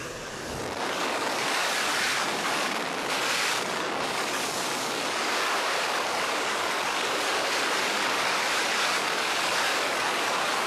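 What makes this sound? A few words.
freefall wind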